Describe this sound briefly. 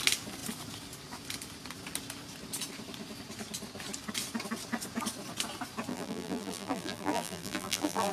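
Chickens clucking.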